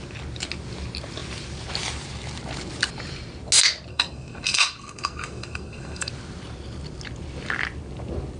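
A person chewing soft cheese naan with curry, with small wet mouth clicks and two short sharp noises about three and a half and four and a half seconds in.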